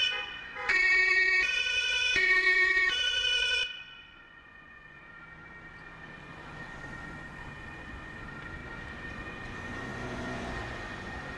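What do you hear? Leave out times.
German two-tone emergency vehicle sirens (Martinshorn) alternating between a high and a low note as the vehicles pass.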